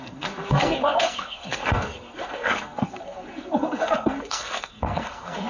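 Four dull thuds spaced irregularly, among faint, scattered voices.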